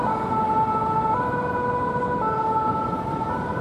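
A Paris fire brigade fire engine's French two-tone siren ("pin-pon") sounds, alternating between a high and a low note about once a second, over traffic rumble. It cuts off abruptly at the end.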